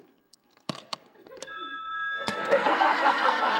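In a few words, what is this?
telephone bell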